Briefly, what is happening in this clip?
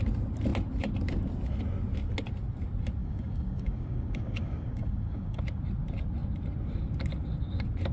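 Scattered light metallic clicks and clinks of hands working the oil catch can and its hose fittings.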